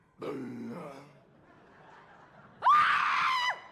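A cough, then about three seconds in a loud held shout of under a second, rising sharply at the start, holding one pitch and dropping away at the end.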